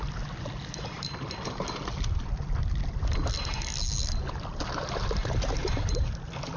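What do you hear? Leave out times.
A hooked rainbow trout splashing in the shallow water at the lake's edge as it is landed.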